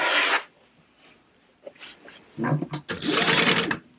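Heavy-duty sewing machine stitching in short runs: a half-second burst, a pause, then about a second of stitching that stops abruptly.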